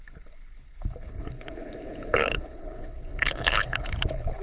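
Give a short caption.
Water gurgling and sloshing around a camera moving through a river while diving, over a steady low rumble. Busier churning comes in two stretches, with a few sharp knocks.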